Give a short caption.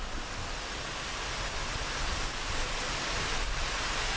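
Kirishima volcano erupting: a continuous rushing noise with a heavy, fluctuating low rumble as the ash cloud pours down the slope, mixed with wind buffeting the microphone.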